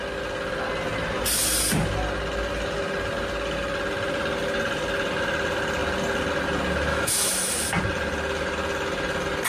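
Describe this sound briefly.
Pneumatic pillow-packing press working.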